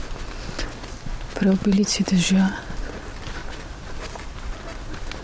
path of seasons, august forest, piramida - walking poem
walking, uttering, almost dark, light rain, drops, squeaking umbrella
Maribor, Slovenia, 12 August 2014, 21:17